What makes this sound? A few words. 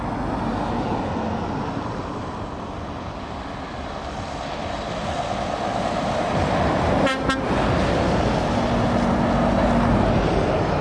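truck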